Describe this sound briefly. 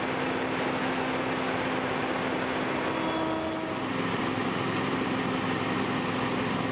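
Ferris FB3000 stand-on leaf blower running steadily at high speed: the 35 hp carbureted engine's steady note over the rush of air from its large impeller.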